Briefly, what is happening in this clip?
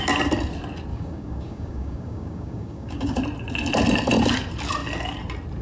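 Glass wine bottle clinking against a metal tumbler of ice-cold water as its scored neck is dunked in.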